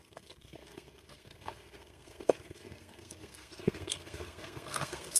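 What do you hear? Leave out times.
Raw red tilapia being pulled apart by hand close to the microphone: scattered small wet clicks and smacks that start faint and grow busier.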